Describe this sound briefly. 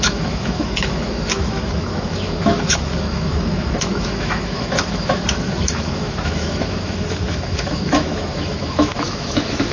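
Eating sounds: scattered sharp clicks of chopsticks against a plastic bowl and chewing, over a steady high-pitched chorus of insects.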